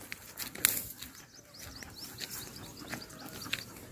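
Irregular footsteps and the rustle of dry grass on a narrow dirt trail, with one louder crunch about a second in. Faint bird chirps sound in the second half.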